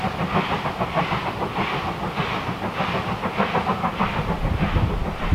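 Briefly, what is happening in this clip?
Steam locomotive working hard.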